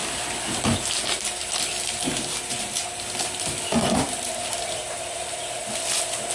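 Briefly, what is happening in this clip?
Packing tape being picked at and peeled off a cardboard box, with crackling and scratching and a few sharp knocks of hands on the cardboard. A faint steady hum runs underneath.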